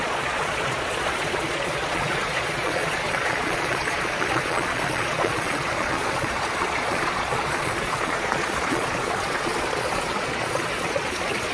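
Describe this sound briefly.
Shallow rocky stream flowing over stones: a steady, even rush of running water.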